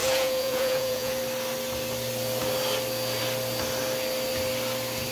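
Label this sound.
vacuum cleaner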